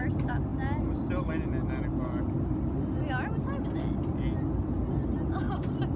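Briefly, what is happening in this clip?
Steady low drone of an airliner cabin in flight, the engines and airflow, with faint voices of people nearby.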